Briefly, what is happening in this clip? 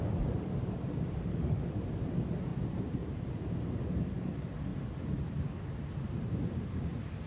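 Steady rain with thunder.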